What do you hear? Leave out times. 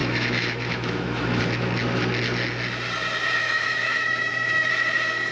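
Band saw cutting through a redwood 4x4 post: a steady motor hum under a whine from the blade in the wood.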